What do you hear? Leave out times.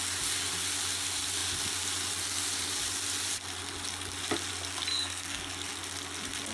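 Macaroni with vegetables and cream sizzling in a nonstick frying pan on an induction cooktop as it is stirred with a silicone spatula.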